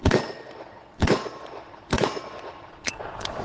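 SAR 38 revolver firing .357 Magnum rounds: three sharp shots about a second apart, each with a short ringing tail, then a much softer click about a second after the last shot.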